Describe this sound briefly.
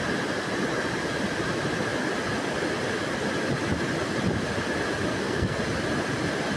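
Bharachukki waterfall in heavy flow, a loud, steady rush of water pouring over rocks.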